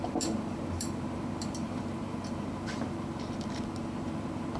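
Scattered light clicks and crisp crackles as chopsticks tap against and pick up pieces of crispy karaage on a plate, over a steady low hum.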